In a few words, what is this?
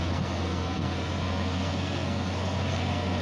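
truck engine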